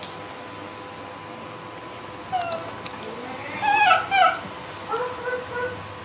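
Baby macaque giving a run of short, high-pitched cries, starting about two seconds in. The cries come a few to a second, each bending down in pitch, and are loudest around three and a half seconds in.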